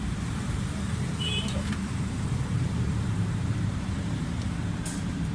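Steady low rumble of motor vehicles running nearby, with a faint short metallic clink about one and a half seconds in.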